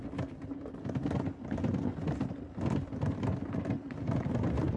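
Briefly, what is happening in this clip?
A scooter being pushed by hand with its engine off over rough ground and through dry brush: irregular crunching and rustling of footsteps, tyres and branches.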